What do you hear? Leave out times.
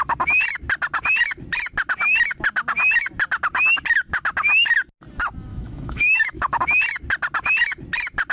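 Grey francolin (teetar) giving its loud territorial call.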